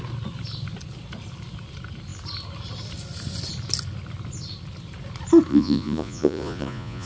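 Outdoor ambience: short high chirps repeat about once or twice a second over a low steady hum. About five and a half seconds in come a few brief low voice-like sounds, the loudest part.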